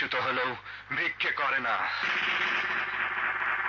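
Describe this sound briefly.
A man speaking film dialogue.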